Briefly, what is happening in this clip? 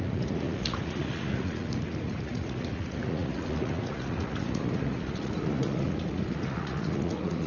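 Thunderstorm.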